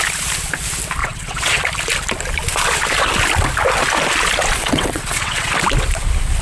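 Someone wading through shallow marsh water and grass: irregular splashing and sloshing steps mixed with crackling of dry grass stems.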